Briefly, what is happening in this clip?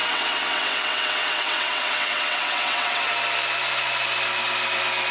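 Corded electric drill spinning an oil-pump priming tool to prime a newly installed oil pump in a small block Chevy 350. The drill runs with a steady motor whine that slowly drops in pitch.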